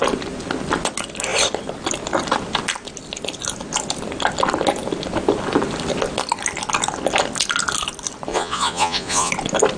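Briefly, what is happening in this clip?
Close-miked chewing and biting on spicy sauced pig's tail: wet mouth sounds and small clicks as the meat is gnawed off the tail bones.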